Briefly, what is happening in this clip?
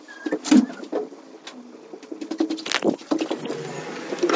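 Metal kitchen utensils (knives, a grater and other tools in a drawer) clinking and clattering as they are rummaged through.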